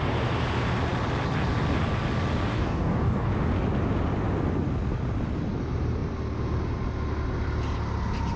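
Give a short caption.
Sodi rental kart's engine running hard on a fast lap, its note rising and falling with the throttle through the corners, under heavy rushing wind noise.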